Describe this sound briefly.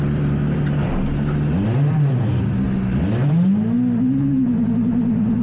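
Citroën C2 Super 1600 rally car's 1.6-litre naturally aspirated four-cylinder engine being driven hard. It fades in.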